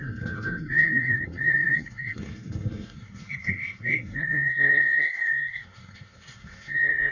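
Goat hooves clattering and thumping on a suspension footbridge's slatted deck as a herd walks across, with a person whistling long, slightly wavering notes to drive them on.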